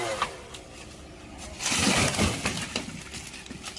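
Two-stroke chainsaw winding down and stopping, then about two seconds in a cut tree limb crashes to the ground with a heavy thud and the crackle of breaking branches and leaves, followed by a few scattered snaps.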